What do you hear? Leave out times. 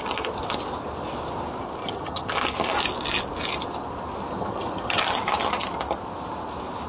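Loose pebbles clicking and rattling against each other in four short bursts.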